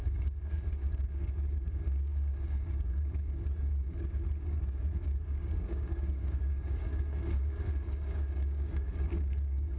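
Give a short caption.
Wind rumbling steadily on the microphone of a camera carried on a moving bicycle.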